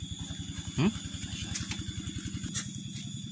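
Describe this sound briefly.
A small engine running steadily at idle, a fast, even low pulse.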